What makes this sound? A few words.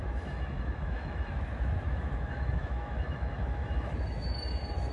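locomotive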